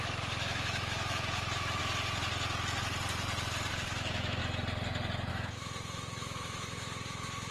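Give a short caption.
Husqvarna Rider riding mower's engine running steadily.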